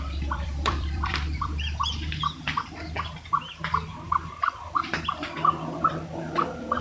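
Newly hatched ducklings peeping in a steady run of short calls, about three a second, with a few sharp clicks.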